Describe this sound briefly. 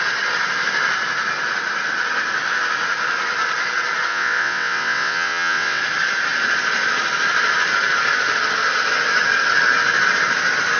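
Model railway train running round the track.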